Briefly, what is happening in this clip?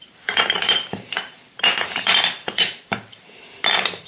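Irregular clatter of wooden lattice bars and hand tools being handled on a wooden workbench: sharp clacks and knocks in small clusters with quiet gaps between, several with a brief ring.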